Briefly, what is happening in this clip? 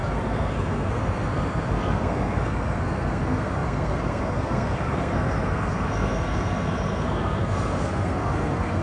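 CN double-stack intermodal freight train rolling past with a steady rumble.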